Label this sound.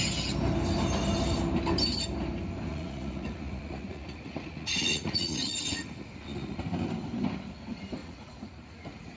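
train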